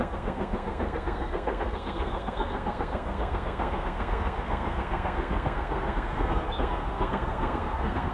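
Double-headed steam train of Q Class No. 30541 and BR Standard Class 5 No. 73156 approaching under steam, a steady rapid chuffing from the exhausts with a low rumble, slowly growing louder.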